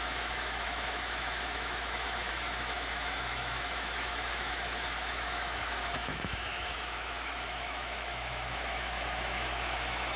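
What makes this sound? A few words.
milling machine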